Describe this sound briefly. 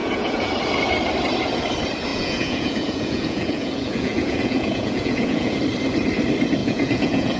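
A locomotive-hauled train of Chu-Kuang passenger coaches rolling past on the track.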